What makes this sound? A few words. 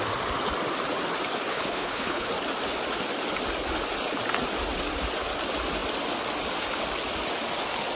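creek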